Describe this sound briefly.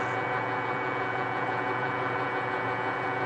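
Metal lathe machining a cast brass ingot.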